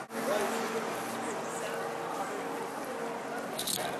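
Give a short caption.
City street ambience.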